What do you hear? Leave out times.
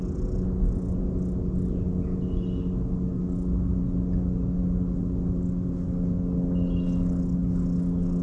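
A motor's steady low hum runs on beneath low rumble.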